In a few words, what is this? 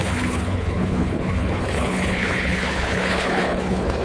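longboard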